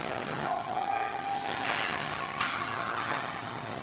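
Ice hockey game in an indoor rink: skates scraping and gliding on the ice and spectators' voices over a steady low hum, with one drawn-out call about a second in.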